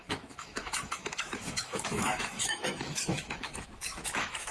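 Close-up eating sounds: kernels of boiled corn on the cob being bitten off and chewed, a quick, uneven run of small crisp clicks.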